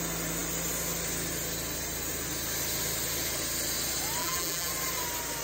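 Steady machine-like noise, even and unchanging. A low hum underneath fades out about a second in, and a faint short whistle-like glide appears near the end.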